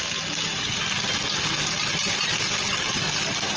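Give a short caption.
Hot ghee in a kadai sizzling and crackling as an egg, milk and sugar mixture is poured into it.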